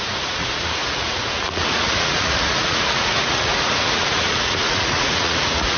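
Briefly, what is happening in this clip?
Waterfall.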